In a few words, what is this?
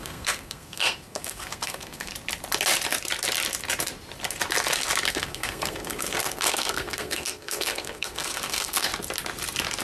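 plastic bag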